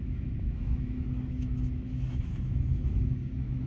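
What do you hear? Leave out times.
A steady low mechanical hum with constant low tones.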